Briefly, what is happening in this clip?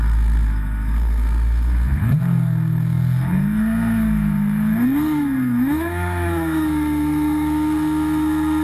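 Racing motorcycle engine heard close up from the bike itself.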